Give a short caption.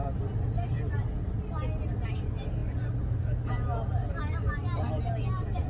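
Sydney Metro train running through a tunnel, heard from inside the front of the carriage: a steady low hum with running noise, with faint passenger chatter over it.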